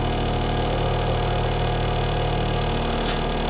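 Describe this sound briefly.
Bench grinder running with a steady motor hum.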